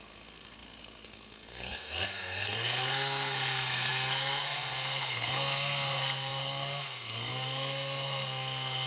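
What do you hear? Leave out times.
Two-stroke chainsaw ripping lengthwise through a timber beam.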